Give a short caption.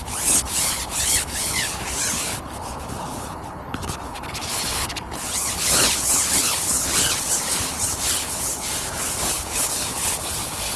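A carbon fishing pole being shipped out and back by hand, its sections sliding and rubbing with a scraping hiss that comes and goes in stretches.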